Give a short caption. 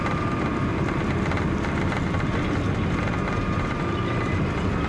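Caterpillar IT28 wheel loader's diesel engine running hard, heard inside the cab, with a steady whine over the engine rumble as the plow pushes snow.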